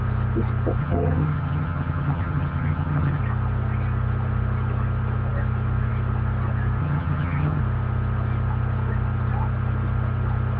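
Steady low electrical hum with background hiss, with a brief faint murmur of a voice about a second in.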